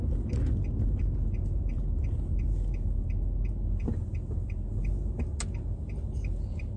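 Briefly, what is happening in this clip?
A car driving, heard from inside.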